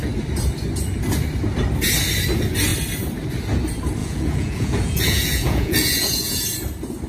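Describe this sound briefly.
Loaded hopper cars of a sand and gravel train rolling past: a steady low rumble of wheels on rail.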